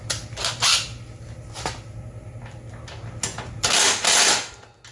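Cordless impact driver hammering on a subframe Allen bolt in two short bursts close together near the end, after a few light clicks in the first second.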